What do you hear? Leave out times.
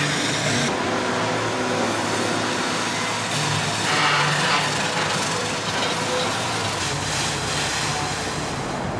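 Town-street ambience: road traffic running and people talking in the background.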